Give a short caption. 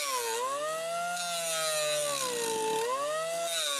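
Small grinder with a cutoff disc cutting into the sheet-steel floor of a minivan to lengthen a seat-bolt hole. The motor's high whine sags in pitch again and again as the disc bites into the metal and picks up between bites.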